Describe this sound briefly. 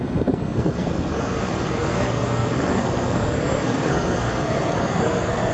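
Wind buffeting the microphone in uneven gusts.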